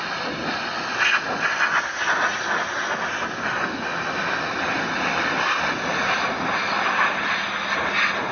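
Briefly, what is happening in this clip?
Pressure washer jet spraying water onto a greasy engine block: a steady, loud hiss of the water spray spattering off the metal.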